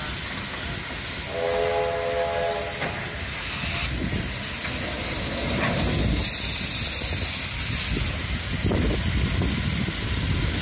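Steam locomotive standing in steam: a short steady steam-whistle blast about one and a half seconds in, then a loud hiss of released steam around the middle, over a steady low rumble.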